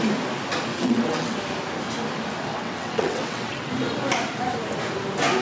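Indistinct talking in short snatches over a steady background din.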